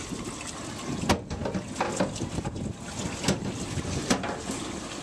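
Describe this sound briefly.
Water running and splashing in a release boat's livewell tank full of bass, with frequent knocks and bumps as the hatch and fish are handled.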